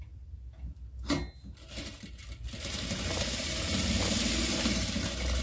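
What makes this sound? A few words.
sewing machine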